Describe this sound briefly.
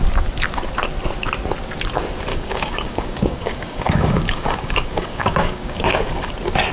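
Close-miked chewing of boneless chicken feet in spicy broth: many small wet clicks and squishes of chewy skin.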